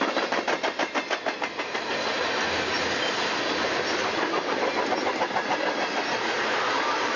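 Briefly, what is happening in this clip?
Freight train of tank cars and covered hoppers rolling past, the steel wheels clicking and clattering rhythmically on the rails.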